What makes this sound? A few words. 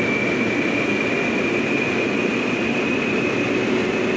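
subway train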